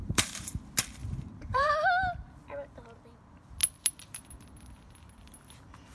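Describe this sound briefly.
Claw hammer striking the shards of a marble-stoppered glass soda bottle.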